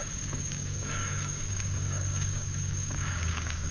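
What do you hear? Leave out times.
Steady high-pitched insect drone over a low, steady rumble.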